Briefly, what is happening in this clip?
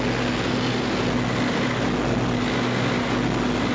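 A motorboat's engine running at a steady cruising speed, a constant drone over the rush of water and wind past the hull.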